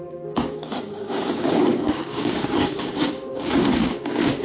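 Parcel packaging being handled and opened by hand: uneven crinkling, rustling and tearing, louder in a few bursts.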